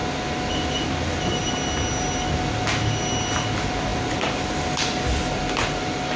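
A large sheet of paper being slid and flexed on a work table, giving four or so sharp crackles and taps in the second half over a steady room hum with a faint constant tone.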